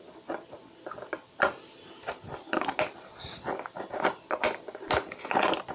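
Green glitter slime squishing with small wet clicks and pops as fingers press it down into a small glass jar. In the second half a screw lid is fitted and turned on the jar, and the clicks come thicker and sharper.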